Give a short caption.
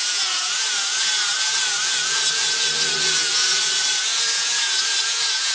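Electric angle grinder with a cylindrical sanding drum sanding a wooden vase, its motor whining steadily with a pitch that wavers as the drum is pressed against the wood, over a hiss of abrasive on wood.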